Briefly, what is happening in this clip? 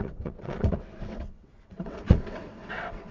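Mini hi-fi main unit being turned around by hand on a desk: scraping and a string of light knocks.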